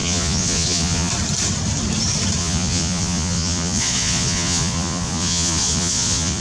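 Outdoor field ambience: a steady low rumble with scattered short rustles and crackles, fitting dry leaf litter. The sound cuts out completely for a moment near the end.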